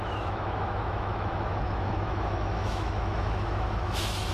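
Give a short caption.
Diesel freight locomotives led by Union Pacific's EMD SD70ACE 1988 approaching and passing, the deep engine rumble growing steadily louder as the lead units draw near.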